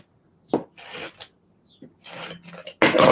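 An adhesive tape runner being drawn across paper pieces, with paper being handled around it. It makes a few short scratchy rasps, and a louder one about three seconds in.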